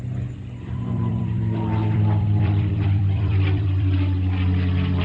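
Single-engine piston warbird's propeller engine droning as the plane comes toward and over the crowd, growing louder over the first couple of seconds, then running loud and steady.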